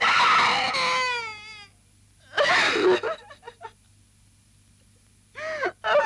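A person's voice in three bursts: the first is drawn out and falls in pitch, and the later two are shorter and broken up.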